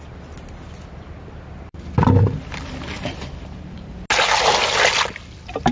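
Water poured into a metal pot of peeled daikon radishes: a short, loud rush of water about four and a half seconds in, followed by a few splashes. Earlier, about two seconds in, there is a single thump as the pot or the daikon is set down.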